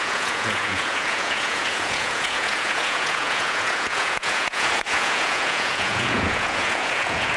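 A large audience applauding steadily: many hands clapping at once. There are a few split-second dropouts in the sound about halfway through.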